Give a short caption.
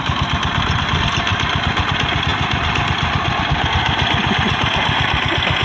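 Two-wheel walking tractor's single-cylinder diesel engine chugging steadily as it pulls a plough through a flooded rice paddy.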